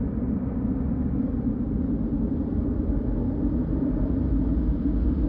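Steady low rumble of a departing Airbus A321's jet engines as the airliner climbs away after takeoff.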